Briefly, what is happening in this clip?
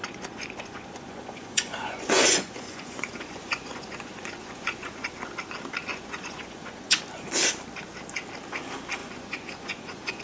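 Close-miked eating.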